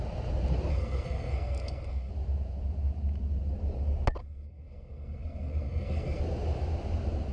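Wind buffeting the microphone, a steady low rumble with surf-like hiss, and one sharp click about four seconds in.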